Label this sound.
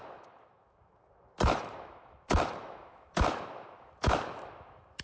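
pistol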